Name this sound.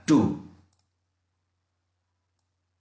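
silence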